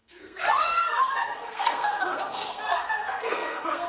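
Several people laughing and giggling together, breaking out a moment in and going on in overlapping bursts.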